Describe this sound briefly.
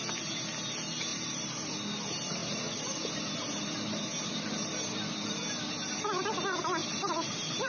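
Steady workshop hiss with a low hum, with faint scraping and patting of damp molding sand as it is struck off and pressed down on a steel casting flask.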